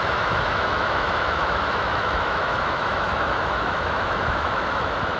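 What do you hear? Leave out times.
Glacial meltwater river rushing.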